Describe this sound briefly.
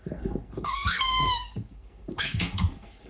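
Rubber squeaky ball toy squeaking over and over as a miniature dachshund puppy bites and chews it.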